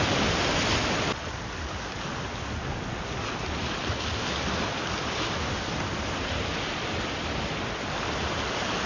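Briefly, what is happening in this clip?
Sea waves washing against shoreline rocks, a steady surf with wind buffeting the microphone.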